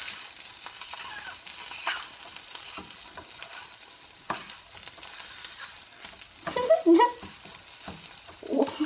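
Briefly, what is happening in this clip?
An egg frying in a nonstick pan with a light sizzle, while a slotted metal spatula presses and scrapes at it, clicking against the pan.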